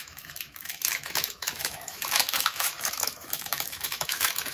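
A candy bar's plastic wrapper crinkling and crackling as it is handled and opened, the crackles coming thicker in the second half.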